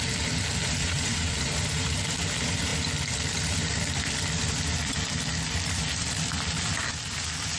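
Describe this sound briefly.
Thin slices of beef shank hit hot oil with minced garlic and shallot in a nonstick skillet and sizzle steadily while being stirred with chopsticks.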